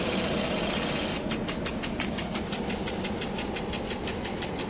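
Spray from a lawn sprinkler hitting the outside of a tent: a steady hiss of water on the fabric, which about one and a half seconds in turns into a rapid, even patter of hits as the sprinkler's jet sweeps across it.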